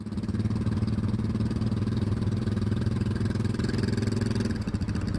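Side-by-side UTV engine running loud and steady under load while the machine crawls through a deep rut with a front wheel lifted. Its pitch holds level, wavering briefly about five seconds in.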